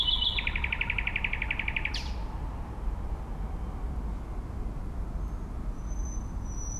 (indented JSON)
{
  "title": "Gleisdreieck park, Kreuzberg, Berlin - midnight, nightingale and trains",
  "date": "2016-05-27 00:05:00",
  "description": "Berlin, Park am Gleisdreieck, a nightingale surrounded by trains, midnight ambience\n(Sony PCM D50, Primo EM172 AB)",
  "latitude": "52.50",
  "longitude": "13.37",
  "altitude": "38",
  "timezone": "Europe/Berlin"
}